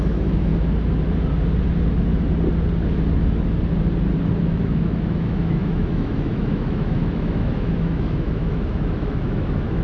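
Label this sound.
scooter engine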